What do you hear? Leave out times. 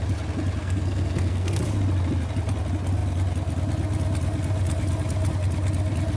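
Motorcycle running with wind noise on the microphone.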